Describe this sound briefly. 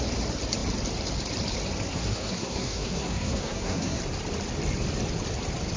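Steady, even rushing noise with a low rumble underneath.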